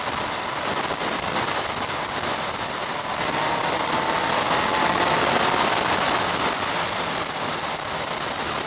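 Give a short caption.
Kawasaki Z1000SX motorcycle at highway speed: steady wind rush over the microphone mixed with tyre noise on wet asphalt.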